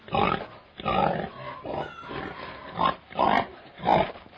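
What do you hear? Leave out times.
Domestic pig grunting: a run of short grunts.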